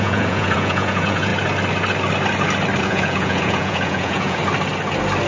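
Kubota DC-70 rice combine harvester running steadily under load as it cuts standing rice: a constant diesel engine drone with the mechanical din of the header and threshing machinery.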